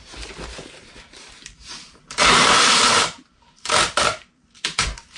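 Packing tape pulled off the roll of a desktop tape dispenser: one loud, rasping rip lasting about a second, about two seconds in. Shorter rips and taps follow as the strip is cut and pressed onto a cardboard box.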